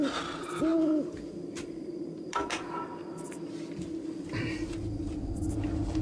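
An owl hoots twice, two short level notes about a second apart. A sharp click comes about two and a half seconds in, and a low rumble builds from about four and a half seconds in.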